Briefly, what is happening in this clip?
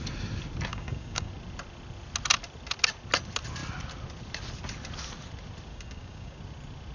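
Sharp metallic clicks of a Hatsan Carnivore .35 caliber bolt-action air rifle being cycled by hand to cock it for the next shot.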